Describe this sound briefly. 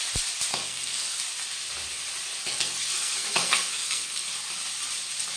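Washed cauliflower florets dropped into smoking-hot mustard oil in a kadhai: a sudden loud burst of sizzling that settles into a steady frying hiss, with sharp pops now and then. The pops are oil spattering off water left on the florets from washing.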